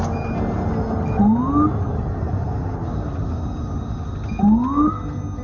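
Police patrol car siren giving two short rising whoops about three seconds apart, the signal for the car ahead to pull over. Under them is the steady running noise of the patrol car, heard from inside its cabin.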